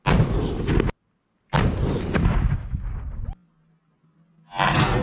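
1898 3.2-inch bag-loaded field cannon firing: two booms, each with a sharp crack followed by rumble and cut off short, then a third loud boom starting near the end.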